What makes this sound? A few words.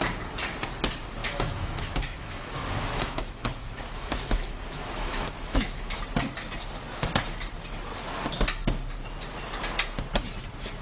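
punching bag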